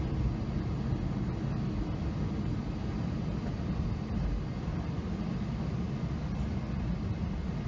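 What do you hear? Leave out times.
Car driving in city traffic, heard from inside the cabin: a steady low engine and tyre rumble.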